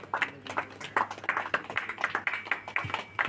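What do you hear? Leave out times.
A crowd clapping: many quick, uneven hand claps.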